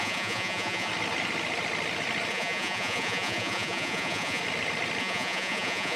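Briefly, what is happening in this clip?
Band sawmill cutting lengthwise through an old trembesi (rain tree) log: a steady machine drone with a high, even whine from the blade running through the wood.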